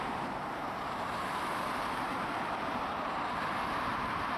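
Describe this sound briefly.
Jet airliner engines on landing approach.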